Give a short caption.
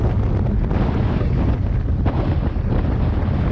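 Steady wind rushing over the microphone of a moving motorcycle, with the bike's engine running underneath.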